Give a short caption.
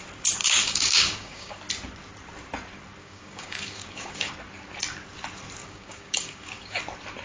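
Close-up eating sounds.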